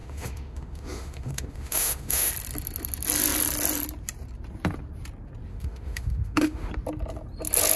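Electric ratchet spinning a socket on the screw of a worm-drive hose clamp, tightening it onto a silicone intercooler hose. It runs in several bursts, the longest about a second and a half.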